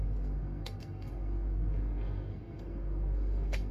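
Several short sharp clicks from the hard plastic housing of a battery LED lamp and its wiring being handled and trimmed, the loudest near the end, over a steady low hum.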